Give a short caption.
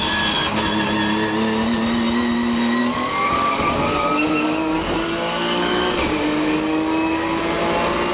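Nissan 370Z race car's 3.7-litre V6 at full throttle, heard from inside the car. It climbs in pitch through the gears.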